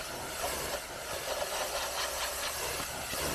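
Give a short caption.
Pressure washer jet spraying water onto a car's body panels: a steady, loud hiss of spray with a low mechanical hum underneath.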